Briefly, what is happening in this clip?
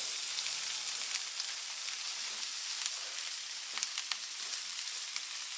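Beef lung in chili sambal being reheated in hot oil in a frying pan: a steady sizzle that starts suddenly as the pieces are tipped in. Light clicks and scrapes of a wooden spatula stirring the food are scattered through it.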